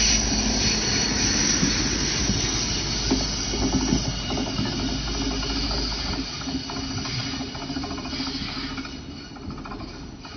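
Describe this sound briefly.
A train rolling past, its wheels squealing in several steady high tones over a low rumble.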